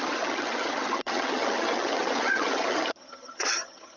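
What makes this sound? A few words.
waterfall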